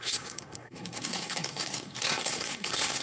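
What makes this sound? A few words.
hand mixer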